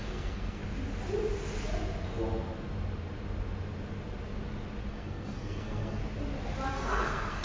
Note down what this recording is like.
Dinant is a small beautiful very touristic place. But, also, its a dead town, a dead zone, and the railway station is a fucking dead end station. Trains are rare, people look depressed, turnkey is rude, its raining since early on the morning. Are we in a rat hole ? In this recording, nothings happening. People wait, no train comes, noisy tourists arrive, a freight train passes. Everything look like boring, oh what a sad place...